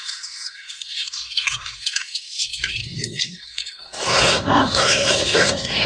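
Meal sounds: scattered light clicks and scrapes of tableware, with a louder, denser rustling, chewing stretch about three and a half seconds in.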